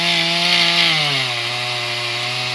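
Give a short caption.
Chainsaw mounted on an Alaskan chainsaw mill, running steadily under load as it rips a lengthwise cut through a monkey puzzle log.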